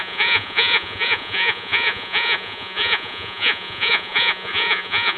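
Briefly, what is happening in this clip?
A pair of white-bellied sea eagles calling.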